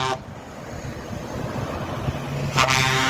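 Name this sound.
truck horn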